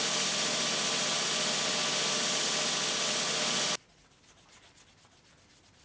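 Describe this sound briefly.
Belt grinder running with a metal sword pommel held against its abrasive belt: a loud, steady grinding hiss over a motor hum.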